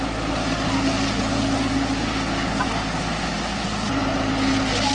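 Diesel engine of a Caterpillar tracked excavator running steadily as it swings its boom, under a hiss of churning water and spray. The rush of spray grows louder near the end.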